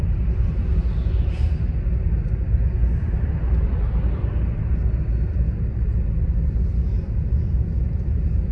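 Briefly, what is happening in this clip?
Steady low rumble of a city bus's engine and tyres heard from inside the cabin while driving.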